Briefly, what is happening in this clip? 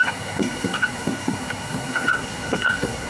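Marker pen squeaking and tapping on a whiteboard as words are written.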